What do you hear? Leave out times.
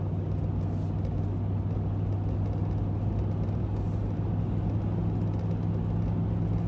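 Steady low drone of engine and road noise inside the cabin of a moving pickup truck.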